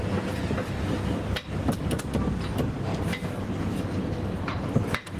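Chinese cleaver chopping a roasted bird on a thick wooden chopping block: a run of sharp, irregular chops, most of them between about one and a half and three and a half seconds in and a few more near the end, over a steady low background rumble.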